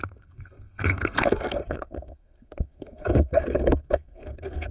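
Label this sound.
water splashing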